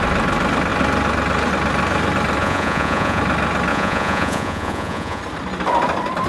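Farmtrac tractor's diesel engine running steadily at low speed as the tractor pulls up and stops, with a brief wavering whine near the end.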